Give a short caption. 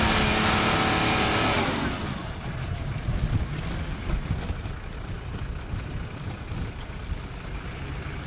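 Off-road 4x4 SUV's engine running under load as it climbs over dirt mounds.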